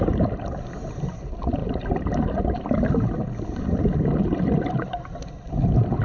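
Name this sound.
underwater water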